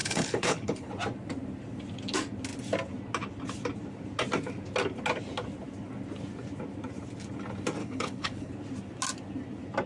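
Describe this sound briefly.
Screws being undone from the plastic housing of a Saeco Pico Baristo coffee machine: irregular clicks, knocks and scrapes of the screwdriver and loosened screws.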